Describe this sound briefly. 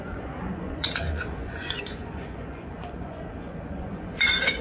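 A metal spoon clinking against a small glass bowl as lemon juice is spooned out and added to hot milk to curdle it. A few sharp clinks come at uneven intervals.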